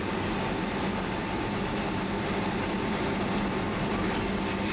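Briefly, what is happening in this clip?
Cabin noise of a Boeing 757-200 taxiing, heard from a window seat over the wing: its Rolls-Royce RB211 turbofans running at low taxi power, a steady hum with a faint steady whine.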